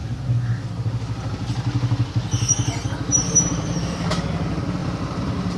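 An engine running steadily, with brief high chirps about two and a half seconds in and a sharp click soon after.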